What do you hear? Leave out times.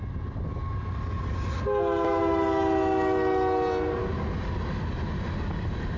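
A Union Pacific coal train passing at close range, led by GE diesel locomotives.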